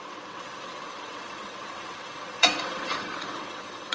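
Steel ladle clinking and scraping against a stainless-steel pot as chicken pieces are lifted out of the simmering curry, over a steady sizzle. One sharp clink comes about two and a half seconds in, with a few lighter ones after.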